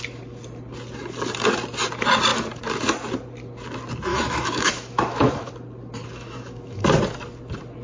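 Eating noises: bites and chewing of a corn on the cob, in irregular bursts of crunching with a few sharp clicks in the second half.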